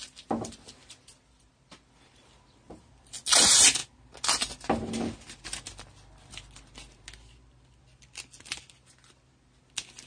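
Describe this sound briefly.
Masking tape being pulled off the roll.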